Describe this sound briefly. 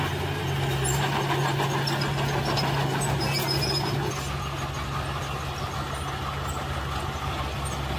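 Small Komatsu crawler bulldozer's diesel engine running steadily as it pushes loose soil with its blade.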